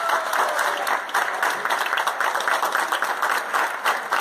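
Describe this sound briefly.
Audience applauding, the dense clapping of many hands, greeting the conductor as he walks out before the orchestra plays.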